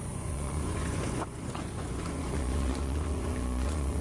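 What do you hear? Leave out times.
Motorcycle engine running steadily while being ridden.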